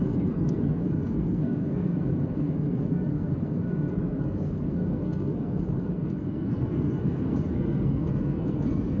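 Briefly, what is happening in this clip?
Steady cabin noise inside a Boeing 737-800 in flight: a deep, even rush of engine and airflow noise heard from a seat over the wing.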